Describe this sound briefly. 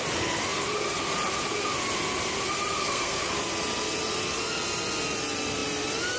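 Ducted FPV quadcopter's electric motors and propellers whining steadily, the pitch rising and falling as the throttle changes.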